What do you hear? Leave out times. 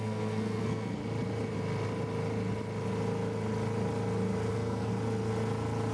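Small boat's outboard motor running steadily.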